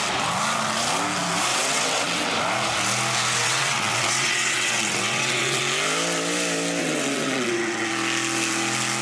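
Mega truck's engine running hard under throttle on a dirt course. The pitch climbs and drops several times as it accelerates and lets off, then holds steady near the end, over a constant hiss of tyres and thrown dirt.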